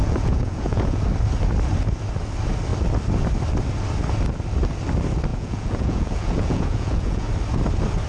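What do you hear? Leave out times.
Wind buffeting a bicycle-mounted GoPro's microphone while riding at speed in a group: a loud, steady, low rumbling flutter.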